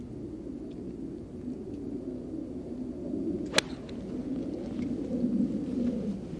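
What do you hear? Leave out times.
A golf club striking the ball.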